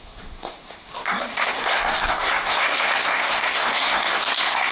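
Audience applauding in a hall: a few scattered claps about a second in, then steady clapping from the crowd.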